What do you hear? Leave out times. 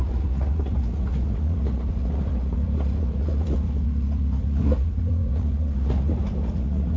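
Side-by-side UTV engine running at low speed while crawling over a rocky, muddy trail, with scattered knocks from rocks and suspension.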